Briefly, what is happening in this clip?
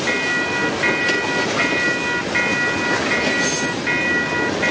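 Freight cars (boxcars, a covered hopper, tank cars) rolling past on the rails with a steady rumble and clatter of wheels. Over it, the grade-crossing bell rings on and on in an even repeating pattern.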